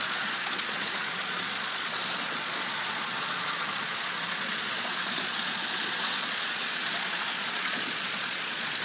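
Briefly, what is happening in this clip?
Model trains running on the layout's track: a steady whirring rattle of small wheels and motors on the rails.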